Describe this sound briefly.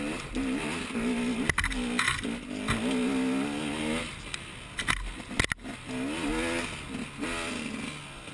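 Off-road racing engine revving up and down over and over.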